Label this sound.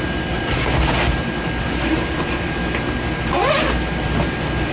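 paper wrapping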